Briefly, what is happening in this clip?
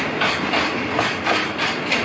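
EF210 electric locomotive and its train of container flat wagons rolling past slowly, with a steady rumble and irregular clicking as the wheels cross rail joints.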